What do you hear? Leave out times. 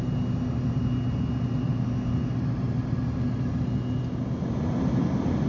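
Jet airliner heard from inside the cabin during takeoff and the first climb: the engines make a steady low drone with a hum and a faint high whine.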